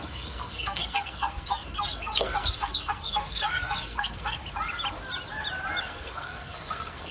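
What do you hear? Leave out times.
A flock of Pekin and dark ducklings peeping continuously in short, high calls, with lower clucking calls mixed in.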